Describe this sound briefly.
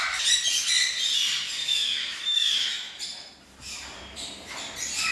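Many caged sun conures calling at once: a dense chorus of high chirps.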